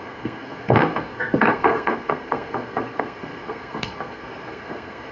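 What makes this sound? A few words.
fishing reel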